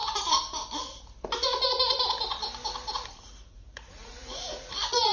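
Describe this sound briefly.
A baby laughing in three bouts of high-pitched laughter.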